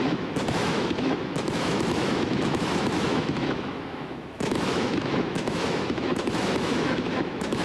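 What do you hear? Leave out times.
Daytime fireworks set off along the outfield.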